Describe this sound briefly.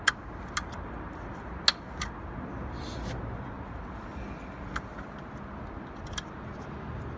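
Scattered sharp plastic clicks and snaps as number plate light units are pushed into the plastic tailgate handle trim of a Nissan Qashqai.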